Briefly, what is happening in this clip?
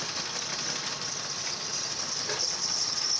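Belt-driven clay mixer running steadily: its motor, drive belt and pulley turning while the rotating shaft churns wet soil. The machine noise stays even throughout, with a few faint ticks.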